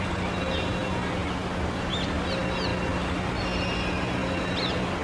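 A steady low mechanical hum and rumble, like a running engine, with a few faint, short high-pitched bird chirps about halfway through and again near the end.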